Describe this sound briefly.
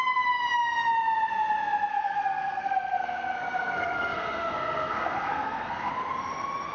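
A siren wailing.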